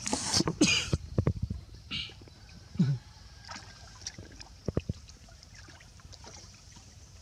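Water splashing and sloshing in a plastic tub as baby macaques swim and scramble about in it. The splashing is busiest in the first second and a half, then comes as a few single splashes and knocks.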